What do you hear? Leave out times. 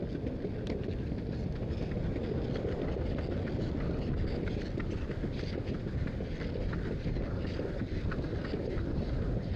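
Wind buffeting the microphone over the steady rumble of longboard wheels rolling on an asphalt path.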